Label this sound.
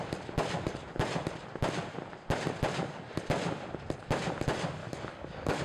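firework cake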